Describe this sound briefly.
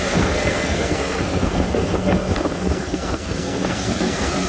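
A pontoon boat running flat out through choppy water: the steady drone of its 90 hp Suzuki outboard at full throttle, mixed with water rushing under the hull and wind buffeting the microphone.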